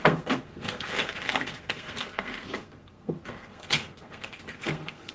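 Crinkly plastic snack wrappers and small candy boxes being shuffled and set down on a wooden table: an irregular run of rustles and light taps, with sharper ones about half a second in and again past the middle.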